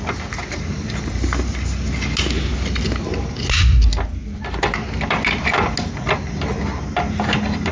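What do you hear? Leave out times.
Scattered clicks and knocks of a plastic miniature circuit breaker and its wiring being handled and pushed against an inverter's metal cabinet while it is fitted.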